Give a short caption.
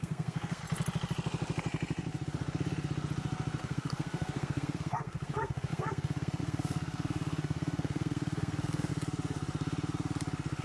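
Triumph Scrambler 400X's single-cylinder engine running steadily as the motorcycle is ridden along, with an even pulsing beat.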